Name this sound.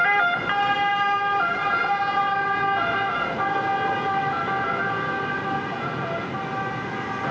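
siren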